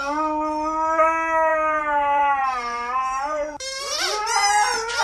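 Siberian husky howling: one long, steady howl that dips slightly in pitch and ends a little past three seconds in. After a short break, howling starts again with a swooping, wavering pitch.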